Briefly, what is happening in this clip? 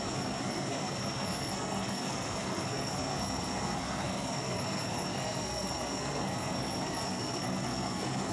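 Lockheed Hercules' four Allison T56 turboprop engines running steadily with all propellers turning: a constant high turbine whine over a loud, even propeller drone.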